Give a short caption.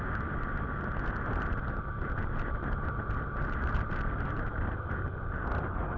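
Motorcycle engine heard from an onboard camera, with wind rush.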